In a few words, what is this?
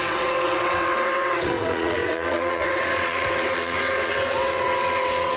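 steam whistle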